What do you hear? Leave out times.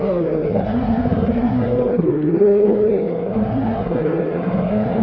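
Quadcopter motors and propellers whining, the pitch constantly rising and falling as the throttle changes.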